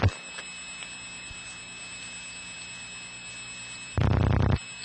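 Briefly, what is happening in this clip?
Telephone-line audio through a step-by-step central office.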